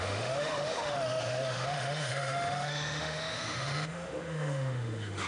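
Historic rally car engines driven hard: a classic Mini's small four-cylinder engine revs up, holds a steady, wavering note, then climbs to a peak about four seconds in and falls away. The sound then cuts to another car.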